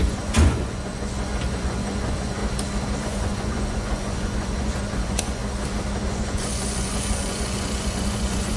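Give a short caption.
Steady mechanical rumble and hum of a bank of front-loading washing machines running.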